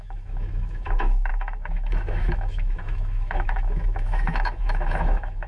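Clicks, knocks and rattles from a Mirror dinghy's fittings and rigging as the crew shift about and handle lines, over a steady low hum.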